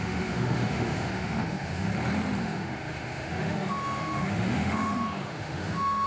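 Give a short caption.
Tata Hitachi Shinrai Prime backhoe loader's diesel engine revving up and down as it works its loader bucket.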